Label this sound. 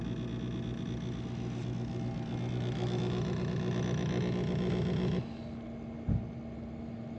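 electrical hum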